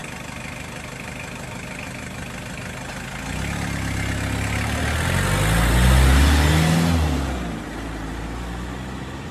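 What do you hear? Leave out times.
A motor vehicle's engine revving up as it goes by.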